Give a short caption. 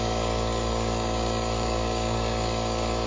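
Central Pneumatic 21-gallon 2.5 HP air compressor running steadily and noisily, its pump filling the tank with freshly replaced reed valves fitted; it is building pressure toward 50 PSI, past the 30–35 PSI where the broken reeds had stalled it.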